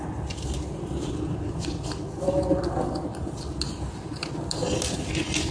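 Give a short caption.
Small spring-loaded thread snips clicking as they cut a yarn end, with light handling of yarn and a metal needle; a few scattered clicks.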